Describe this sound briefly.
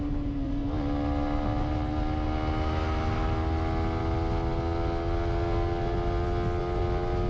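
Yamaha underbone motorcycle's single-cylinder four-stroke engine pulling hard at speed, with heavy wind rushing over the microphone.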